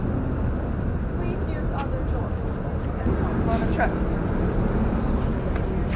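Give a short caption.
City street ambience: a steady rumble of traffic, with a few short clicks and knocks.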